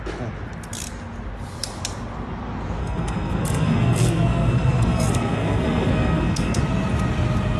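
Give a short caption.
Scattered metallic clicks and clinks of a torque wrench and socket on the bolts of a bare cylinder head.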